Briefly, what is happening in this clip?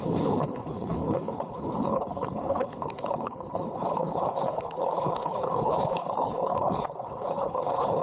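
Steady rushing and rumbling of a cyclocross bike ridden at race pace over rough grass, with wind on the microphone and scattered sharp clicks and rattles from the bike.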